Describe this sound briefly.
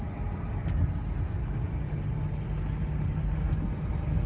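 Cabin noise of a 2005 Chrysler Town & Country minivan driving on a highway: a steady low rumble of tyres, wind and engine, with a faint engine whine drifting in pitch.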